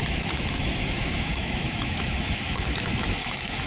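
Heavy rain falling, with many irregular sharp ticks of drops, over a low rumble of street traffic.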